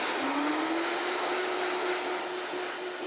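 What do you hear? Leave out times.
Countertop blender grinding dry sprouted buckwheat into flour.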